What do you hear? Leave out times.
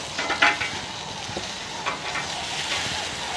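Slices of Wagyu beef steak sizzling on a hot grill grate.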